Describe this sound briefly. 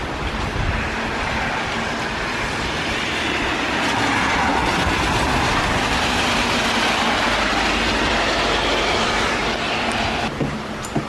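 Heavy rain and wind outside an open door at night: a steady, loud hiss.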